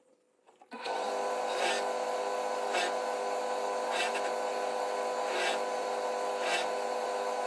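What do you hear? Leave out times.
Benchtop drill press motor running steadily while the bit bores into a thin wooden strip.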